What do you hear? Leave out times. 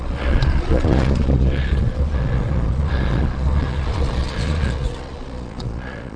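Riding noise of a 700c single-speed bicycle: wind rushing over the microphone and tyres running on concrete, with light clicks and rattles from the bike.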